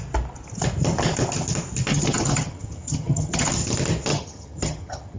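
Rapid clicking and rattling of a Magnetact toy animal, a cardboard-and-paper animal backed with magnetic rubber sheet, as it is pushed across a magnetic rubber sheet. The clicks come in runs with short pauses between them.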